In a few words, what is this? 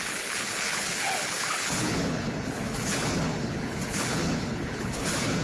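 anti-aircraft gun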